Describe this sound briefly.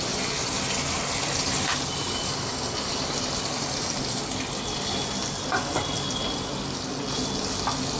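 Hot oil sizzling in a nonstick frying pan as cumin seeds, curry leaves and chopped ginger fry, the tempering step of a spiced potato filling. A steady hiss with a few sharp clicks.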